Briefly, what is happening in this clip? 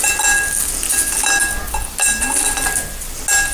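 Light clinks of a small glass bowl as crisp bacon pieces are picked out of it by hand, about five clinks, each with a short ringing note.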